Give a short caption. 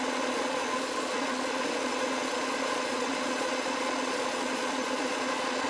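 A blower running: a steady rushing hiss of air with a few faint steady tones in it.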